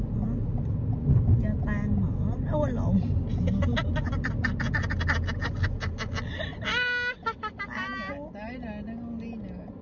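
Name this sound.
car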